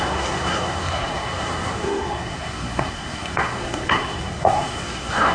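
Cornflour and sugar syrup simmering in a nonstick pan: a faint steady hiss, with four light knocks between about three and five seconds in, as pineapple paste is poured in.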